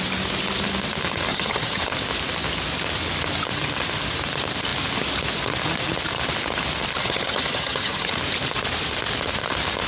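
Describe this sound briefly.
Soft rain falling on the still surface of a pond: a steady hiss with many separate drop splashes ticking through it.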